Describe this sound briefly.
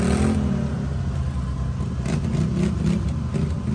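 Can-Am Maverick Sport side-by-side engine running while driving a muddy trail.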